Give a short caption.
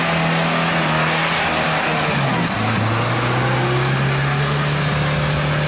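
UAZ-469 engine running under load as the truck crawls through thick undergrowth.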